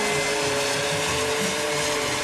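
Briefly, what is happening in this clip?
New Holland self-propelled forage harvester running under load as it picks up and chops a windrow of wilted grass for haylage, blowing it into a trailer. The sound is a loud, steady machine noise with a constant mid-pitched whine.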